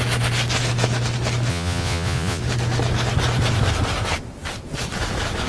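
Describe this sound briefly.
Silvertip badger shaving brush scrubbing glycerin-soap lather onto a stubbly face in fast bristly rubbing strokes, building the lather.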